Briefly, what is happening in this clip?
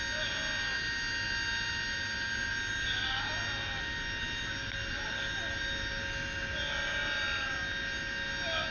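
Steady cabin drone of a Lockheed C-130J's four turboprop engines and propellers in flight, heard inside the cargo hold: a constant low rumble with several unchanging tones over it. Short, faint voices come and go over the drone.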